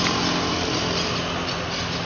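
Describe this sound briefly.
A motor vehicle engine running steadily nearby, heard as a continuous low hum that drifts slightly in pitch.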